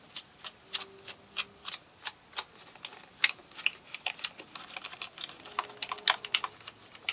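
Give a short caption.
Small plastic clicks and knocks from ignition coil connectors being unclipped and the coils pulled off a BMW M50B25 straight-six's cylinder head by hand. The clicking is irregular throughout.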